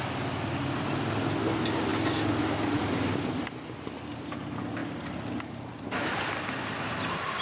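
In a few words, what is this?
engine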